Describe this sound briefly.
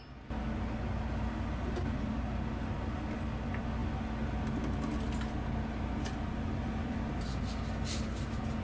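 Scattered clinks of glass and utensils over a steady mechanical hum.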